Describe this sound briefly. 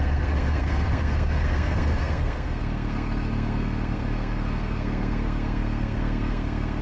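Kawasaki Ninja H2 SX supercharged inline-four motorcycle engine running with wind noise as the bike rides.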